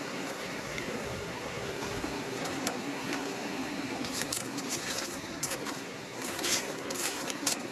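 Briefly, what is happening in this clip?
River water rushing steadily.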